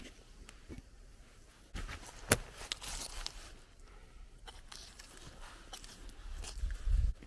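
Rustling and crackling of cloth game bags and a plastic tarp as frozen elk quarters are handled and pulled open, with scattered small clicks and a sharper tick about two and a half seconds in. A low bump comes near the end.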